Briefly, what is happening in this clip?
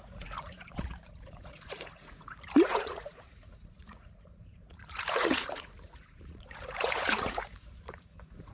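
Water sloshing and swirling around a person's legs as she wades through thigh-deep water.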